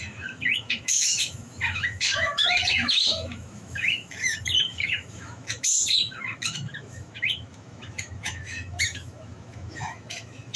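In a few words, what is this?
bird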